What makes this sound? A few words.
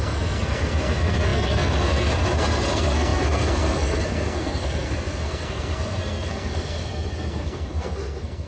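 freight train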